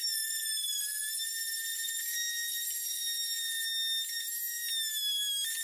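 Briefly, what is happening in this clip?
Electric sander with a red pad sanding pine pallet wood and carved door trim, its motor giving a steady high-pitched whine.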